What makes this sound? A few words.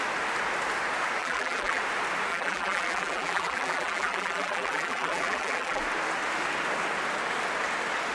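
audience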